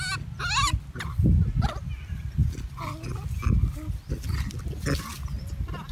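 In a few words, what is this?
monkey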